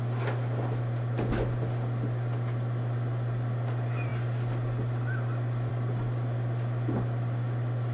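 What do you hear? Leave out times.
A steady low hum with scattered knocks and clunks.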